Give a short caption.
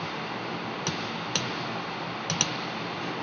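About six faint, sharp computer clicks spread over near silence, some in quick pairs, from working the computer's keys and mouse.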